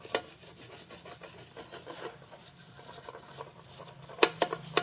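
A frying pan being shifted on a hard surface: a knock, then scraping as its metal base rubs along, then a quick run of knocks and clatter near the end.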